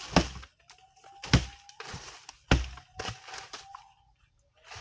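Asian elephant feeding: repeated sharp cracks and heavy thuds of vegetation being broken, the loudest about one a second, with smaller snaps between. A thin whistling tone, rising slightly, comes twice in between.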